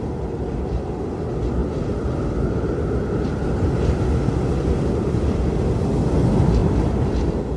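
Steady rush of a fast-flowing mountain river over rocks, growing slightly louder toward the end.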